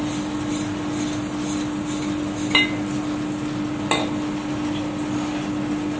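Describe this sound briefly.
Metal clinks from handling a brass torch head and a MAPP gas cylinder.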